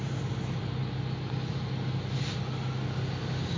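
A steady low hum, with a faint soft noise about two seconds in.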